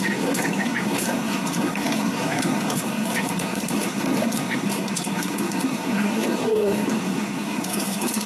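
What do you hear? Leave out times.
Light clicks and taps of 3D-printed PLA planks and small M3 screws being handled.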